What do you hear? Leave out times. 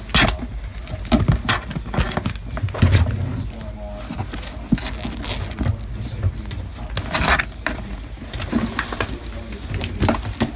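Irregular scratching, rustling and soft knocks from a kitten pawing and scrabbling on a knitted blanket close to the microphone. A few sharper clicks stand out.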